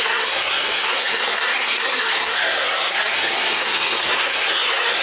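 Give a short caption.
Steady running water, like a stream or water feature.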